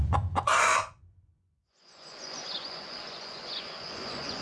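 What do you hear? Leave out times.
A low rumble with a few clicks.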